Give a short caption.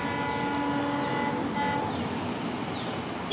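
EMD WDG4 and WDG4D diesel-electric locomotives approaching at the head of a freight train.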